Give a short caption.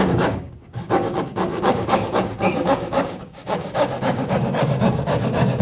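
Keyhole saw cutting through a sheetrock ceiling in rapid back-and-forth strokes, the blade rasping through the gypsum, with a few brief pauses.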